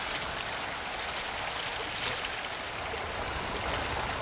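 Creek water running steadily, with one brief soft swish a little over two seconds in.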